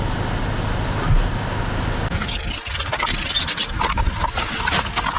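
Steady background noise with a single thump, then, from about two seconds in, irregular scratchy crackling as plastic engine timing covers coated in foaming cleaner are scrubbed with a paintbrush.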